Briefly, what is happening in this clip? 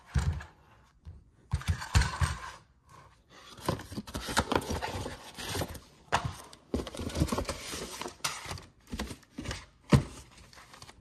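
Hands unpacking a toy playset from a cardboard box: cardboard scraping and sliding.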